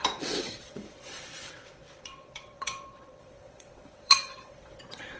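Tableware sounds while eating. A glass bowl is set down on a wooden table with a knock at the start. A few sharp clinks of a metal spoon against glass and dishes follow, the loudest ringing briefly about four seconds in. A faint steady hum runs underneath.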